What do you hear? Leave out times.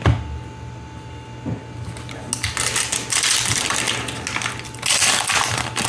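A few faint taps.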